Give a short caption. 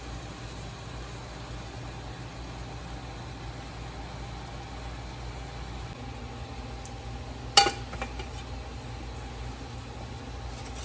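Steady low hum with the faint frying of a potato tortilla in oil in a pan.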